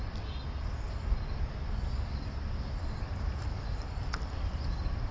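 Outdoor ambience: a steady low rumble with faint, high insect chirping throughout.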